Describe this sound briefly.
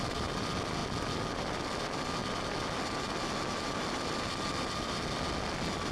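A radio-controlled model airplane's motor and propeller running steadily, heard from its onboard camera with a thin steady whine over a dense rushing hiss.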